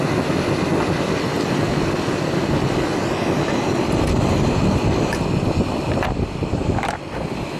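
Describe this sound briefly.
Jetboil canister gas stove.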